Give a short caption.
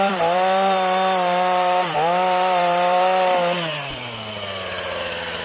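Two-stroke chainsaw at full throttle cutting into a tree trunk from below, its pitch dipping and recovering as the chain bites into the wood.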